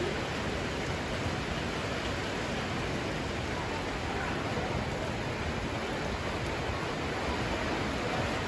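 Heavy rain pouring steadily onto a flooded street, with floodwater rushing across it: an even, unbroken hiss.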